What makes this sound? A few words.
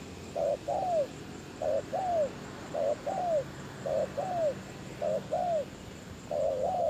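dove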